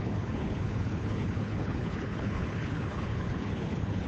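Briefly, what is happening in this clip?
Steady rumble and rushing road and wind noise of a moving road vehicle, heard from inside, starting abruptly a moment in.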